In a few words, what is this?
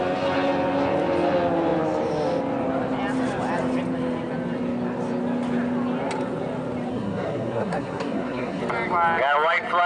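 outboard motor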